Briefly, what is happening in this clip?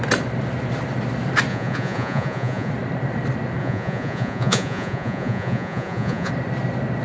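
A butcher's knife cutting meat away from a back bone with ribs, with scattered sharp clicks and knocks as the blade meets bone and the table, over a steady low hum.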